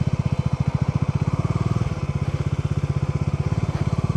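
Single-cylinder engine of a Bajaj Dominar 400 motorcycle running at low revs, a steady, even beat of about a dozen pulses a second.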